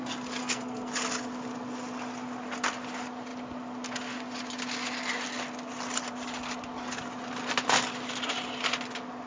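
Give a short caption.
Metal tongs clattering and aluminium foil crinkling as smoked ribs are lifted out of a foil pan, over the steady hum of a Traeger pellet grill's fan.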